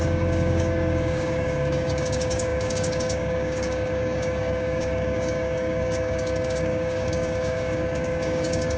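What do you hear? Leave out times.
Inside a moving bus, a steady, high-pitched mechanical whine that the rider takes for an odd fan noise.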